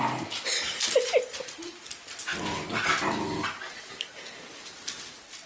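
Small dogs play-growling while wrestling: two long growling bouts with a couple of short, sharp yips between them, then light scuffling and clicks.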